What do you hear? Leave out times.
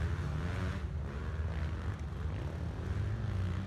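Several motocross dirt bikes riding the dirt track, their engine notes rising and falling as the riders work the throttle.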